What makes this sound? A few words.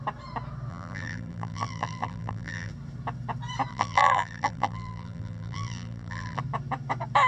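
chicken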